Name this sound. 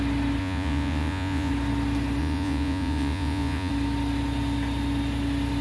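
engine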